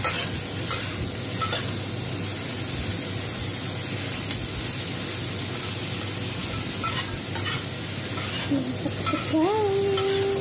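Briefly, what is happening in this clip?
Shrimp sizzling in hot oil in a wok while being stirred and tossed with a spatula, which clacks and scrapes against the pan every so often over a steady frying hiss.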